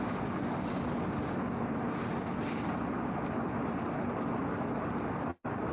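Steady rushing background noise with a faint low hum, dropping out to silence for an instant near the end.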